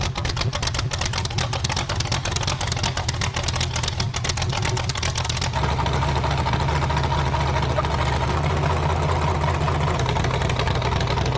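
Demolition derby car's engine running just after being fired up, rough and uneven at first, then settling into a steadier idle about five and a half seconds in.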